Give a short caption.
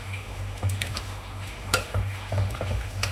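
A few sharp, scattered clinks and taps of kitchen utensils against cookware, over a steady low hum.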